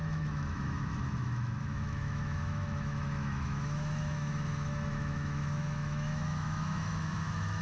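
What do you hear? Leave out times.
Snowmobile engine running at trail speed, its pitch dipping and rising several times as the throttle eases off and opens again.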